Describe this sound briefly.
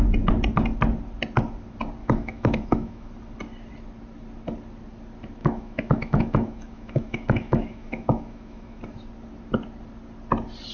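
Quick, irregular clicks and taps from a computer input device as lettering is drawn by hand on screen.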